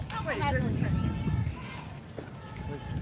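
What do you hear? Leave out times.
Speech outdoors.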